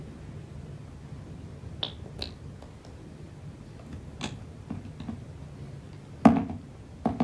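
A few light clicks and taps as a glass serum dropper is worked in and out of its small aluminium bottle, the loudest three near the end.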